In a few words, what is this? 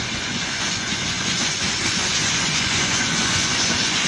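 freight train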